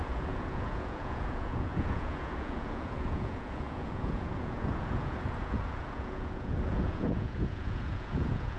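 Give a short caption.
Road traffic noise with wind rumbling on the microphone while moving along the street.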